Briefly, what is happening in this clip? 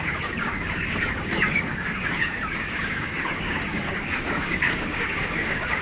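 Hundreds of broiler chickens calling together: a steady, dense chatter of many overlapping peeps and clucks.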